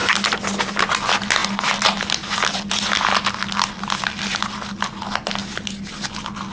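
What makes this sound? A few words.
chewing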